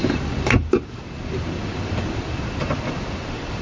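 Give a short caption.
Irregular light clicks, clinks and knocks, some with a brief metallic ring, as of small metal objects being handled and tapped.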